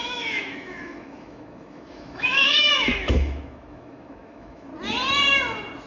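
A cat meowing three times, each a drawn-out call that rises and then falls in pitch; the first is fainter than the other two. A short thump comes just after the second meow.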